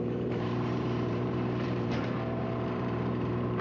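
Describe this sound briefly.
Wood chipper engine running at steady speed.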